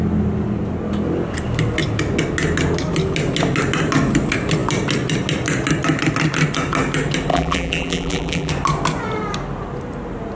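A fork whisking beaten egg mixture in a ceramic plate, its tines clicking against the plate about five times a second. The clicking stops about eight and a half seconds in.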